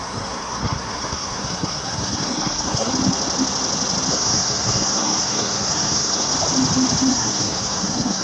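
Steady high-pitched chorus of insects in the trees, with a faint low hum that swells and fades in the middle.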